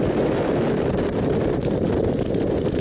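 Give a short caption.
Steady wind rushing over the microphone of a motorcycle riding at road speed, mixed with the bike's engine and tyre noise, with no change in pace.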